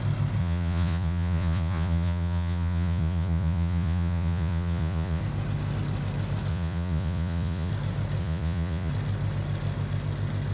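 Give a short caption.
SAME Frutteto 60 tractor's diesel engine running steadily while it drives a rear-mounted PTO rotary tiller through dry soil, its even low drone easing slightly as the tractor moves away.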